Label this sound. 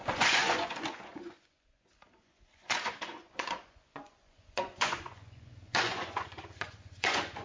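bamboo poles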